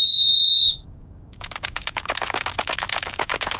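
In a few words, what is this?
toy train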